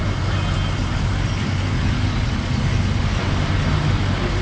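A car engine idling steadily, a low even hum.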